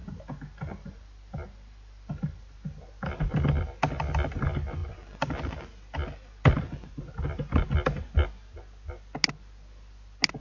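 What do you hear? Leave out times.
Computer keyboard typing in irregular bursts of keystrokes.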